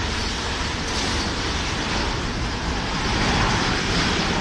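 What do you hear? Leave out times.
Ceccato Antares gantry car wash running over a car.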